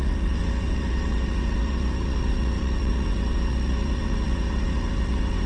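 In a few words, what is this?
heat gun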